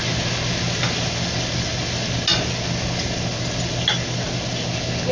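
A few sharp clicks of a spoon knocking against a stainless steel mixing bowl as food is stirred in it, the loudest about two seconds in, over a steady low hum.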